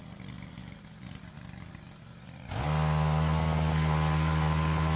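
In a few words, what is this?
pole saw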